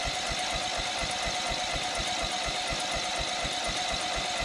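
Lawn tractor engine being cranked over by its electric starter for a compression test: a steady starter whine over an even, rapid beat. The engine has very low compression, only 25 psi, far too little to start, which the owner puts down to the valves.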